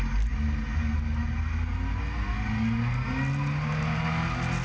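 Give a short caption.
Suzuki GSX-R600's inline-four engine heard from onboard while riding, with wind rumble on the microphone.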